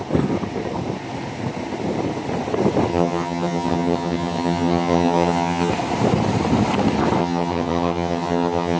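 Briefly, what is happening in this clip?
Wind buffeting the microphone on the roof of a moving jeepney, gusting, over the rumble of the jeepney's engine and tyres on the road.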